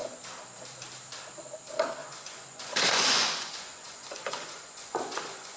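Hand-work on a small metal oil pump with pliers: a few light clicks of metal parts, and one louder scraping rustle lasting under a second about three seconds in.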